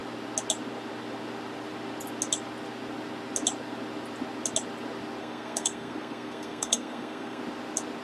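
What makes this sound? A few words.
computer mouse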